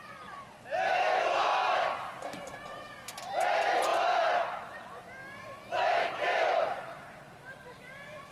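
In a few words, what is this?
crowd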